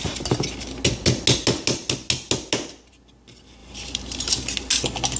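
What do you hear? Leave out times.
Small hammers tapping thin aluminium sheet over a wooden form, shaping it into a cowling.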